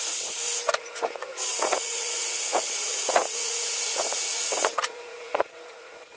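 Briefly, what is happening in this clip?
Sharp metal clicks and taps of pliers working on small hardware.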